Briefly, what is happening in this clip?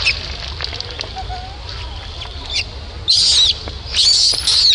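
Infant long-tailed macaque crying for its mother.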